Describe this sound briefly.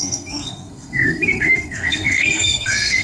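Several songbirds singing at once, overlapping quick chirping and warbling phrases with short lulls between bursts.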